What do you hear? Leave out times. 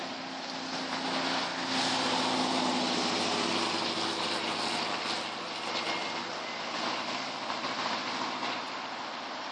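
Cars driving past on a road.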